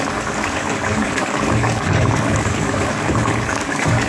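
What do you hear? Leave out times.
Coconut fish curry bubbling at a simmer in a pot.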